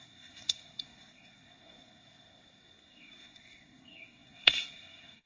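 A baseball bat striking a ball: one sharp crack about four and a half seconds in. Birds chirp a few times just before it.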